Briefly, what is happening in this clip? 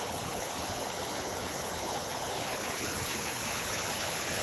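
Muddy flash-flood water rushing and splashing over rocks and down small cascades in a rain-swollen rocky valley.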